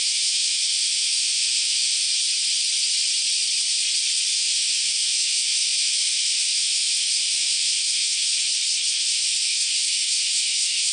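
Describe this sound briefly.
Cicada singing.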